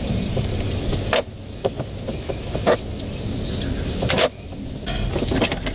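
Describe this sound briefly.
Scattered short clicks and knocks from hand tools and a heavy battery cable being handled, about five in all, over a steady low background rumble.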